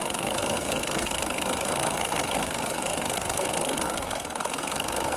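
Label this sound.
sewing machine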